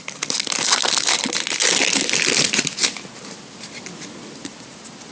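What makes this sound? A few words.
card pack wrapper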